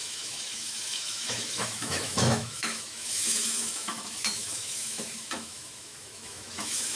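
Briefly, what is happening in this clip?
Metal spoon stirring and scraping chicken in a kadhai as freshly added ground onion-tomato masala is mixed in, over a steady sizzle of frying. Scattered knocks and scrapes of the spoon on the pan.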